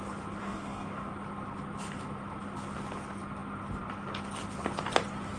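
Cloth garments and their crinkly wrapping and tags being handled and shifted, with a few quick crackles about four and a half seconds in, over a steady low hum.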